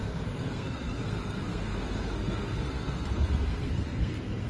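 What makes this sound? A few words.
car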